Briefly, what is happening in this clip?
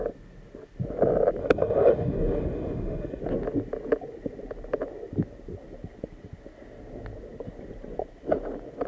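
Muffled underwater noise picked up through a camera housing mounted on a speargun: swelling rumbles of water moving past as the diver swims.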